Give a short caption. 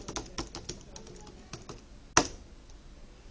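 Computer keyboard typing.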